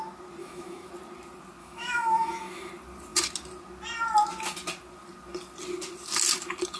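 Three short, high-pitched animal calls, each about half a second long and about two seconds apart, bending slightly in pitch. Two sharp clicks follow, the louder one near the end.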